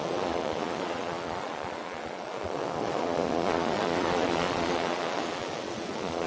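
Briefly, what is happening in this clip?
Ocean surf breaking on the beach as a steady rush of noise that swells and eases, with wind buffeting the microphone.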